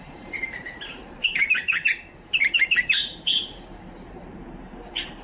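Himalayan bulbul singing: short phrases of quick, bright chirping notes, with two fast bubbly runs of about half a dozen notes each around one and a half and two and a half seconds in, and a single note near the end.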